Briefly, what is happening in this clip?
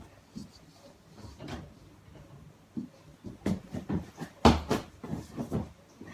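Irregular thuds of feet and body landing on a floor during gymnastics moves, with softer footfalls between.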